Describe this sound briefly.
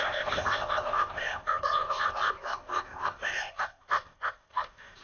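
A person laughing in short, repeated bursts of giggles and snickers.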